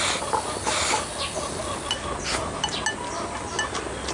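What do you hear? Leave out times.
Someone eating fried rice from a bowl: chopsticks click repeatedly against the bowl as rice is shovelled into the mouth and chewed.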